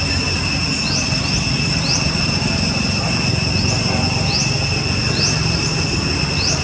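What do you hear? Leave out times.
Steady, high-pitched droning of insects.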